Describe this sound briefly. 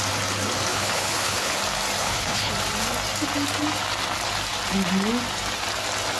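Fresh spinach sizzling steadily in hot sunflower oil in a frying pan as it wilts.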